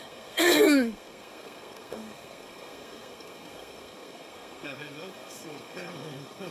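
River current running over a shallow stony bed in a steady rush. About half a second in, a person gives one short loud exclamation, its pitch sliding down, and faint low voices follow in the second half.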